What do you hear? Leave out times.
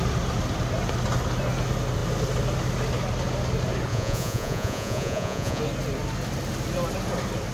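A fire engine's engine running steadily, with people talking in the background.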